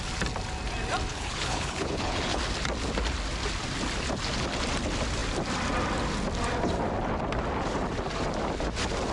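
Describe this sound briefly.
Wind buffeting the microphone, with a steady low rumble over water rushing past a six-man outrigger canoe's hull and the irregular splashes of paddle strokes.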